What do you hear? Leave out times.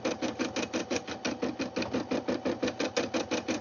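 Brother SE600 embroidery machine stitching out a design in a fast, even rhythm, the needle mechanism running steadily without a break.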